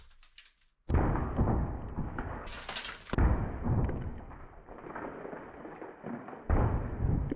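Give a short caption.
Plasterboard wall lining being punched through and ripped away by hand.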